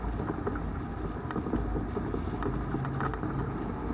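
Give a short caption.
Steady rush of airflow over a hang glider in flight, the wind buffeting the glider-mounted camera's microphone.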